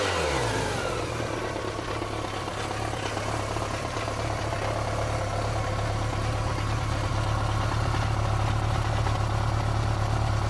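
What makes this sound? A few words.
motorcycle engine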